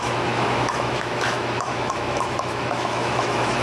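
A metal spoon stirring diced pineapple salsa in a stainless-steel mixing bowl. It gives repeated sharp, irregular clinks against the bowl over a steady low hum.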